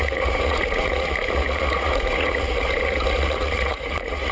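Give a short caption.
Mountain bike riding over a dirt singletrack, picked up by a handlebar-mounted GoPro: a steady rumble of tyres on rough ground with constant small rattles and knocks.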